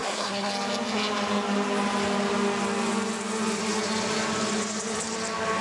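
1600 cc touring race car engines running, a steady drone of engine tones that holds level without rising or falling.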